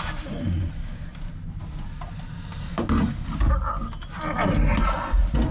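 Handling noise of a hand tool being worked under a sink: low rumbling and shuffling, then several sharp clicks and knocks in the second half.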